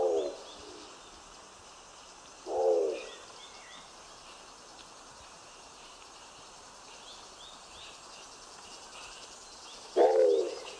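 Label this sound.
pigeon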